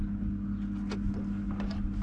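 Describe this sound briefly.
Hot tub's pump motor running with a steady low hum, with a few faint clicks over it.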